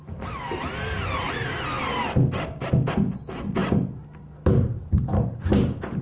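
Cordless drill/driver driving a drywall screw into sheetrock. The motor whines for about two seconds with its pitch wavering as the trigger is feathered, then gives several short blips near the end as the screw is eased in to just dimple the paper face.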